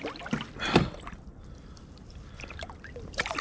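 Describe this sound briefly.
Sea water splashing and sloshing against the side of a kayak as a thornback ray is lowered by hand into the sea.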